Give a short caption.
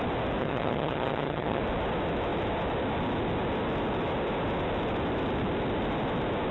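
Steady rushing of airflow and motor noise on a model plane's onboard camera in flight.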